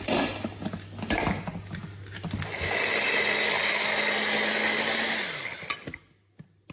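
Electric hand blender with its mini chopper attachment chopping garlic cloves: a few knocks as the motor unit is fitted onto the bowl, then the motor runs steadily for about three seconds and winds down, turning the garlic to a paste.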